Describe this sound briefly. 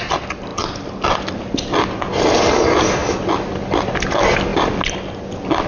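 Close-miked mukbang eating: chewing, biting and crunching on pumpkin-leaf wraps, grilled fish and seasoned vegetable side dishes. Chopsticks and a spoon click against bowls in an irregular stream of short clicks, with brief lulls.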